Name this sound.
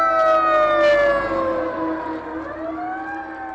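siren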